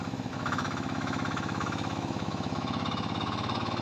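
Abaca decorticating machine running, a loud, steady mechanical drone with a fast even pulse, turning harsher for a second or so about half a second in.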